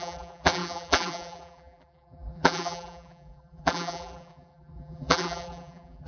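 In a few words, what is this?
pistol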